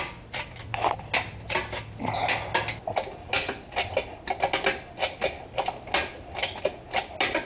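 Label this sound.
bottle jack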